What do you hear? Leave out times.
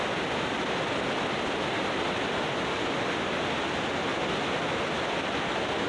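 Steady, even roar of big ocean waves breaking, one wash of noise with no single crash standing out.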